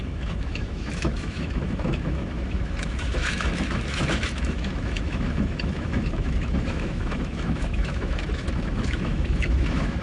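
Close-up chewing of a mouthful of Whopper burger, with irregular soft wet crackles and clicks, over a steady low rumble of the car's interior.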